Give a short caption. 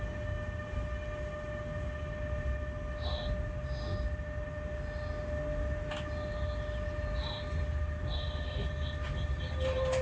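Locomotive running slowly, heard from inside the cab: a steady low rumble with a constant hum of several fixed tones.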